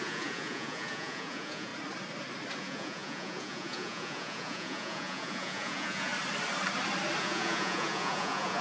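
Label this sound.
background noise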